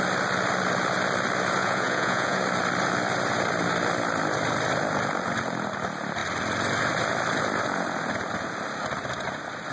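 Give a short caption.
Lycoming R-680 nine-cylinder radial aircraft engine running on a test stand with its propeller turning.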